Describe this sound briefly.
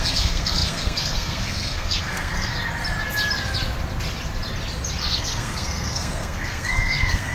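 Many birds chirping and calling: quick short high chirps throughout.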